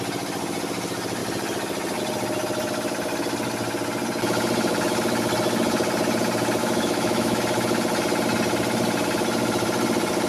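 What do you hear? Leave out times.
Posho mill grinding maize into flour, its machinery running with a steady drone and a regular pulsing beat.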